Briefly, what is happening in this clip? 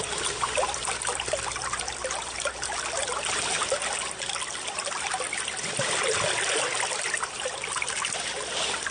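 River water flowing over shallows.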